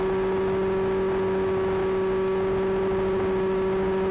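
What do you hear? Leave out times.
Thunder Tiger Raptor RC helicopter's glow (nitro) engine running steadily at flight speed, together with the whir of its wooden main rotor blades, picked up very close and loud by a camera on the helicopter's own frame.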